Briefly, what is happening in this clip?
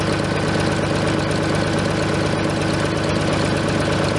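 Farm tractor's engine running steadily at an even speed while its front loader holds up a timber beam.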